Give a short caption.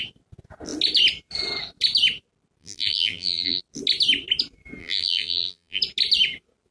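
Caged decoy flowerpecker calling over and over.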